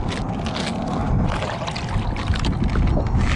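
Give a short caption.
Water lapping and gurgling against a kayak hull, with wind on the microphone.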